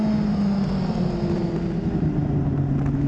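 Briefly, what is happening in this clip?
Onboard sound of a 2004 Honda CBR600RR's inline-four engine at track speed, its revs rising and falling through the corners.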